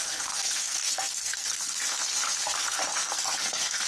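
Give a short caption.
Macaroni deep-frying in hot oil in a pan.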